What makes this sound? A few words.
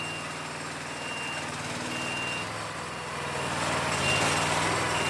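reversing alarm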